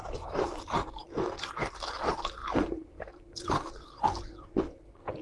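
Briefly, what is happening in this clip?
Hard frozen ice pieces being bitten and chewed: a dense, irregular run of sharp crunching cracks.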